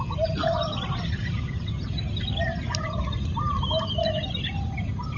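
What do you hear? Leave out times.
A chorus of birds calling.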